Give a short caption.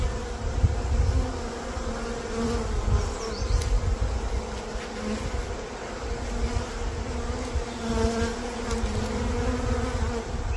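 Honey bees buzzing on an open brood frame lifted from the hive: a steady hum, with an uneven low rumble underneath.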